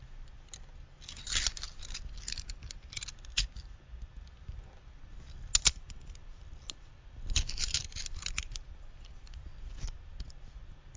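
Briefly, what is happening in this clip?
Thin metal wire of a wire sculpture jingling, clicking and scraping in scattered bursts.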